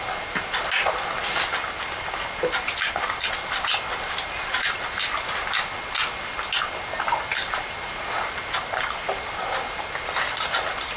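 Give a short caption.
Close-up eating sounds: soft mouth clicks of chewing soft rice and potato.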